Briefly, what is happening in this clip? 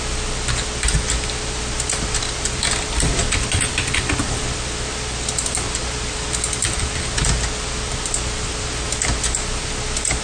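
Computer keyboard keys and mouse buttons clicking irregularly, a few clicks at a time with short pauses, over a faint steady hum.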